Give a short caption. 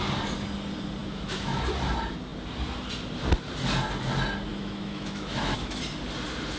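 Garment workshop room noise: a steady machine hum under cotton T-shirts being shaken out and handled on a table.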